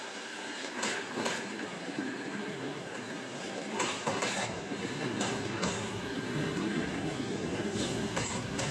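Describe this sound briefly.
Passenger coaches of a departing train rolling past.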